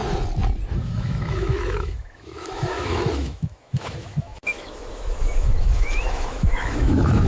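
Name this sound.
animal roar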